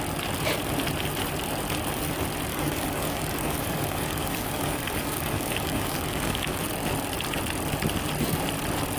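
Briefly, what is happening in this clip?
Loaded touring bicycle rolling on a dirt road: a steady rush of tyre, drivetrain and wind noise.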